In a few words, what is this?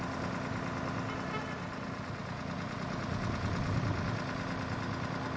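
car horn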